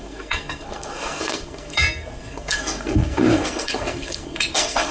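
Spoons and crockery clinking and knocking on plates and the table during a meal: a few separate small clinks, the sharpest about two seconds in, with a brief voice-like sound shortly after.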